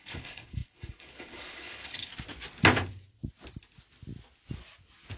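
Knocks and thumps of a motorhome's dinette seat cushions and boards being lifted, shifted and set down to make up a bed, with some rustling. The loudest thump comes about three seconds in.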